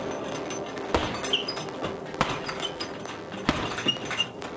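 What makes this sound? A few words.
punching bag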